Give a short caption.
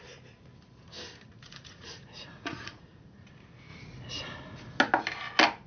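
Rustling and light clatter as headphones and a pair of sunglasses are taken off and set down on a hard tabletop.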